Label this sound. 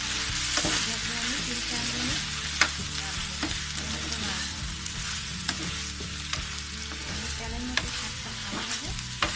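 frying food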